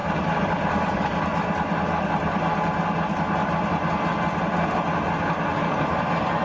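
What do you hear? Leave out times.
Volvo B9TL double-decker bus's six-cylinder diesel engine running loud and steady as the bus drives along, heard from inside the passenger saloon.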